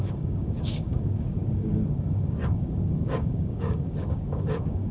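Graphite pencil sketching on paper: a series of short, light scratchy strokes at irregular intervals as a rough outline is drawn.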